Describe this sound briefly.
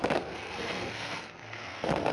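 Aerial fireworks going off in a dense barrage.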